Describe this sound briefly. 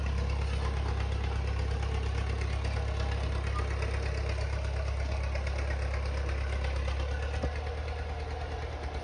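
Caterpillar crawler bulldozer's diesel engine running steadily as the dozer works.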